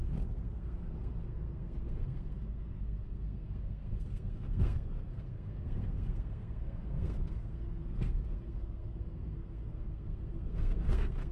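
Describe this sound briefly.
Car driving, heard from inside the cabin: a steady low rumble of road and engine noise, with a faint hum running through it. About ten short, sharp knocks or clatters break in at irregular moments.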